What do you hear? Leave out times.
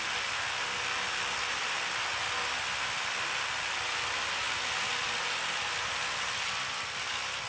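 Rotary hammer drills hammer-drilling up into a concrete beam.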